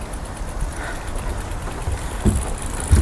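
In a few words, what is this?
wind noise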